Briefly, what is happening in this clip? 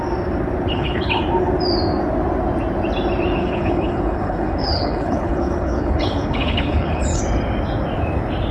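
Small birds calling.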